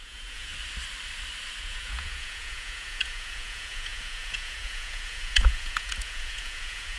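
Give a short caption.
Ice axes striking into waterfall ice.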